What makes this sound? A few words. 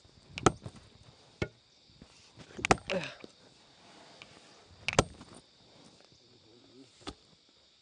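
pickaxe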